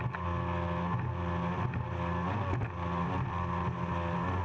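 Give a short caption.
Offshore racing powerboat's engine running hard at speed, a steady loud drone heard from on board.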